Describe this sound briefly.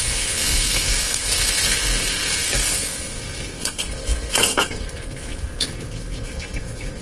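Food sizzling loudly in a hot steel wok as tofu cubes go in over shrimp and vegetables.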